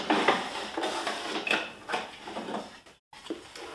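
Small wooden drawer of an old sewing-machine cabinet being slid out and handled: wood scraping and knocking, busiest in the first three seconds, then quieter.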